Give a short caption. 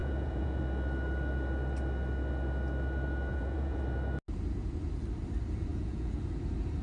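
Airliner cabin noise: a loud steady engine rumble with a thin steady whine.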